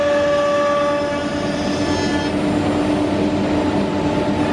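Holztek CNC nesting router cutting a wood panel: a steady spindle whine over machining noise. Some of the higher tones of the whine drop away about halfway through, leaving a lower whine and rougher cutting noise.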